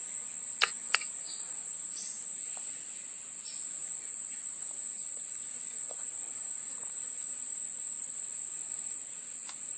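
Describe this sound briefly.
A steady, unbroken high-pitched drone of chirring insects, cricket-like.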